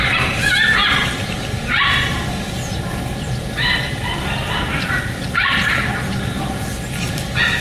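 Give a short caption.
Puppies yapping and yipping in short, high-pitched clusters, again and again.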